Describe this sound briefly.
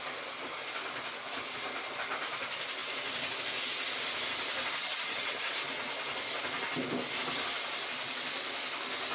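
Corded electric dog clipper running steadily as it shaves through a Husky's thick coat, a continuous hissing buzz.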